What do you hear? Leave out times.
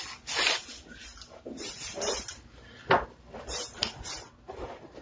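Short irregular scraping strokes of a pizza cutter cutting pasta dough on a flour-dusted tabletop, with hands handling the cut noodles.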